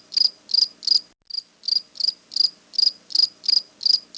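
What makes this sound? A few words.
insect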